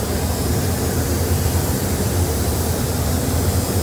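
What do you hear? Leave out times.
Air spray gun hissing steadily as it sprays red automotive paint onto the car's body, over the steady low hum of the paint booth's ventilation.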